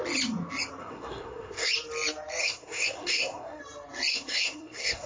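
A lovebird giving about a dozen short, harsh shrieks in quick runs of two or three. These are protest calls from a bird that is held in the hand and struggling.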